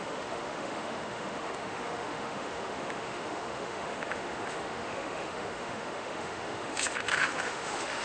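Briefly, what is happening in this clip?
Steady rush of a river flowing over stones and gravel.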